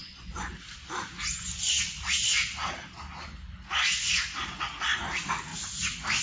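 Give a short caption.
Macaque biting and chewing a ripe mango at close range: irregular wet bites and smacks.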